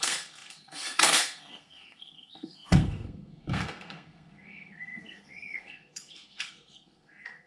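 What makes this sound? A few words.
power drill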